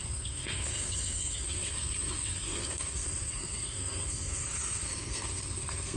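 Insects trilling outdoors in one continuous high-pitched tone, with a single sharp click about two and a half seconds in and a short human voice sound near the end.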